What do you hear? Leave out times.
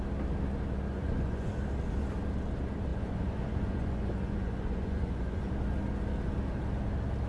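Boat's outboard motor idling steadily under a haze of wind and water noise.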